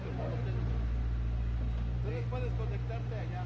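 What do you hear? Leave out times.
Several people talking and arguing in Spanish over a loud, steady low rumble that swells and dips.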